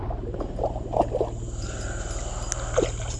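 A hooked zebra tilapia splashing at the water's surface while being played on a light spinning rod, with short splashes around a second in and again near three seconds, over a steady low rumble.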